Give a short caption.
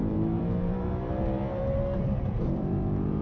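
BMW E92 M3's S65 4.0-litre V8 with a muffler delete, accelerating in rising pulls.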